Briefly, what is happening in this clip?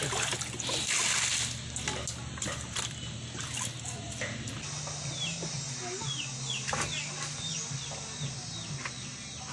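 Muddy water sloshing and splashing as a plastic bucket is dipped into a flooded pit and emptied.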